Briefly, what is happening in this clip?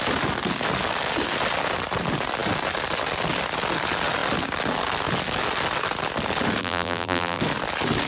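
Ground fireworks display crackling without let-up: a dense, rapid stream of countless small firecracker pops, steady and loud throughout.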